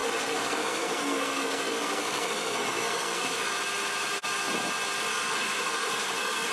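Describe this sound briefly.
Milling machine with a spiral end mill cutting an aluminium alloy block held in the vise.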